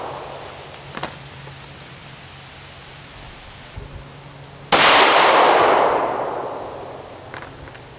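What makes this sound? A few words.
gunshot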